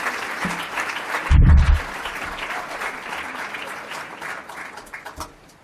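Audience applauding, thinning out and dying away near the end. A loud, low thump comes about one and a half seconds in.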